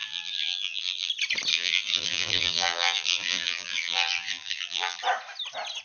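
A cage of month-old gamefowl chicks peeping rapidly and continuously, with wings flapping and scuffling from about a second in as one chick is grabbed by hand.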